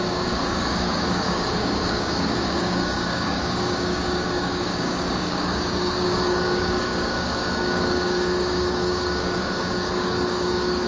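Polin tilt-bowl spiral mixer running with a steady machine hum and whine. Near the end it is switched off at its control panel: a sharp click, then the running sound drops away as the mixer winds down.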